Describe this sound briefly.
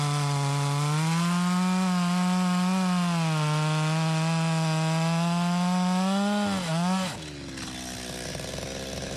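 Small two-stroke chainsaw cutting through a beech trunk at full throttle, its engine note sagging and recovering under load.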